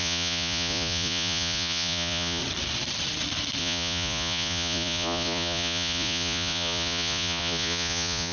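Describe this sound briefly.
Thin slices of wagyu beef sizzling on a hot teppanyaki griddle, a steady crackling hiss with occasional faint clicks.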